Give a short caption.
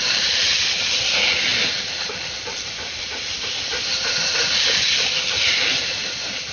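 A drain pipe scraping across the ground as a rat terrier pushes it along with its head inside.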